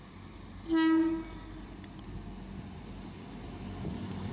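Arriving Arriva Trains Wales Class 175 diesel multiple unit sounds its horn once, a short single-note blast about a second in. Its engine and wheel noise then grow steadily louder as it runs in alongside the platform.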